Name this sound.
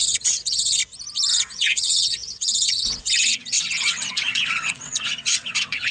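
budgie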